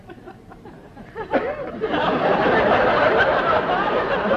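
Studio audience laughing, faint at first, then swelling into loud group laughter about one and a half seconds in.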